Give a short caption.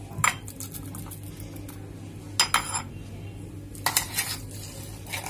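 A metal spoon scraping and clinking against a stainless-steel mixer-grinder jar and a glass bowl while thick, wet masala paste is scooped out, making irregular clinks and scrapes. A steady low hum runs underneath.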